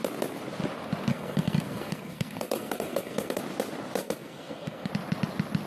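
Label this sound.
fireworks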